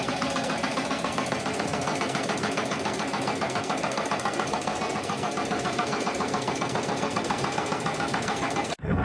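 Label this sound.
excavator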